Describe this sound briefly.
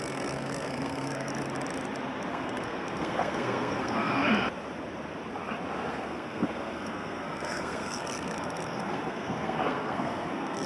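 Steady wind and water noise on open water.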